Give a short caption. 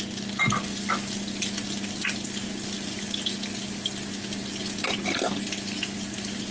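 Cast-iron pan of chicken and zucchini frying on the stove, sizzling faintly with scattered small pops and clicks over a steady low hum.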